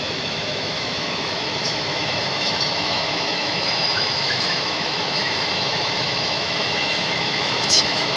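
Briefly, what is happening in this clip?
Intermodal container freight wagons rolling past: a steady rumble of steel wheels on rail, with scattered sharp clicks as wheelsets cross rail joints and a thin high wheel squeal.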